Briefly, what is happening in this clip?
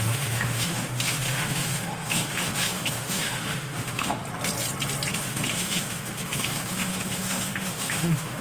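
Water from a garden hose running and splashing onto a concrete floor and a wet dog's coat, with scattered sharper splashes.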